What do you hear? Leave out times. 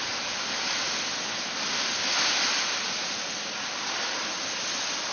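Torrential wind-driven rain of a microburst thunderstorm.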